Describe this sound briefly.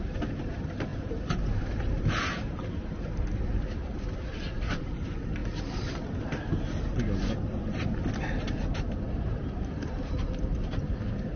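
Steady low rumble of background noise aboard a small boat on open water, with faint, indistinct voices now and then.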